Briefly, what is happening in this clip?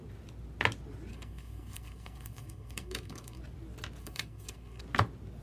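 Scattered light clicks and taps of trading cards and clear plastic card holders being handled, two of them louder.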